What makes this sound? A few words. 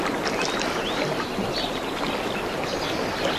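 ocean waves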